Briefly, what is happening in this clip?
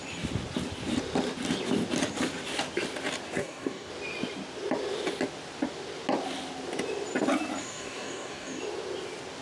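Knife cutting through a dead muskrat's neck to remove the head: irregular clicks and crunches of the blade working through skin, cartilage and bone, with a few sharper cracks.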